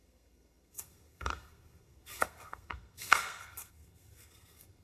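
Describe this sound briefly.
Brittle dried chiles crackling and tearing as their stems and seeds are pulled out by hand, in many small irregular crackles.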